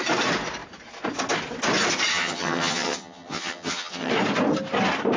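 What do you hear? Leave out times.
Angle grinder cutting rusty steel in several long runs.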